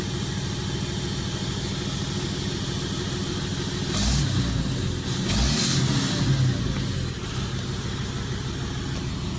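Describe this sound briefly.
A 2016 Ram 2500's 6.7 L Cummins inline-six turbodiesel, straight-piped with a 4-inch turbo-back exhaust and its DPF and EGR deleted, starts and settles into a steady, loud idle.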